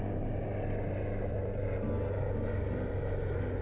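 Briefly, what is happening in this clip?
Boat's 90 hp outboard motor idling with a steady low hum.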